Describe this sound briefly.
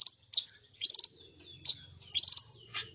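Long-tailed shrike singing.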